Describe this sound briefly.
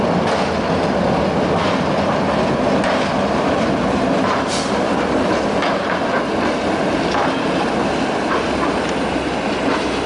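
Rail-laden flat wagons of a Robel track train rolling past, with a steady rolling rumble and irregular sharp metallic clacks and knocks from the wheels and running gear.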